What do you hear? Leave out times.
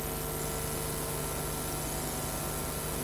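Steady hum of room air conditioning, with several fixed tones and a thin high whine, unchanging throughout.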